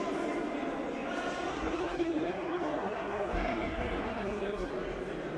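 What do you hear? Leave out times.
Indistinct voices talking, echoing in a large indoor sports hall.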